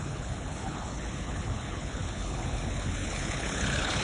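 Steady rushing noise with a low rumble at a burning shopfront being hosed down, as fire-hose water spray and street traffic blend together. The hiss swells and brightens near the end.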